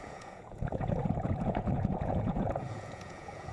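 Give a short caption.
Scuba regulator breathing underwater: a hiss on each inhale.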